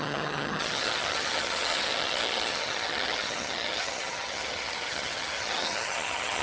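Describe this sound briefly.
Handheld gas torch burning with a steady hiss as it heats plastic to soften it for reshaping.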